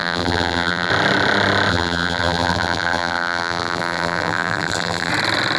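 Small motor and gears of a toy mini tractor whirring steadily as it pulls a tined cultivator through sand, getting somewhat quieter about two-thirds of the way through, with one sharp click near the end.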